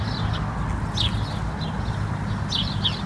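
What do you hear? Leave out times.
House sparrows chirping, many short repeated chirps coming in quick runs throughout, over a low steady rumble.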